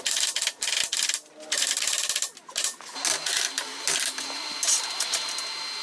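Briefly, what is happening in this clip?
Rapid, irregular metallic clicks and clinks of iron door hardware, a forged latch handle and a strap hinge, being handled and fastened to a wooden door.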